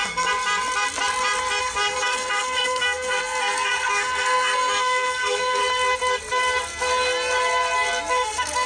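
Car horns honking without a break: held tones overlapping, with quick repeated toots pulsing over them.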